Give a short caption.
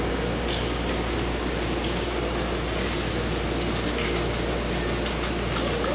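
BART train standing at an underground platform with its doors open.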